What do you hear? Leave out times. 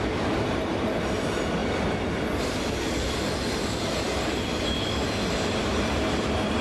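Freight train rolling past at close range: a loud, steady run of wheels on rails as the cars go by, with no let-up.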